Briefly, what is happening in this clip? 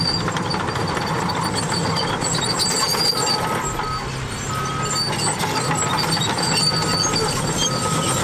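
Cat D6T crawler bulldozer working: its diesel engine running steadily under load, with the clank and squeal of its steel tracks as the blade pushes soil.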